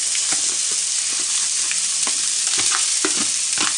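Diced bacon and onion sizzling in a frying pan, with a steady hiss and a wooden spatula knocking and scraping against the pan as the bacon is pushed in and stirred; the knocks come thicker in the second half.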